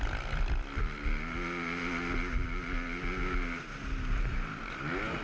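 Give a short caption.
Dirt bike engine revving up and down repeatedly while ridden hard over a motocross track, heard close up from a camera on the bike or rider. Heavy wind rumble runs underneath.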